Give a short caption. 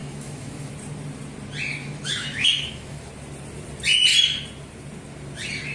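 Cockatiels calling.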